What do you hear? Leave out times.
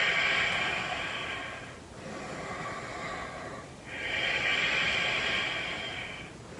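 A woman breathing slowly and audibly through a yoga forward fold.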